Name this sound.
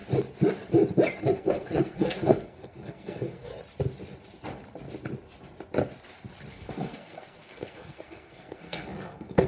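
knife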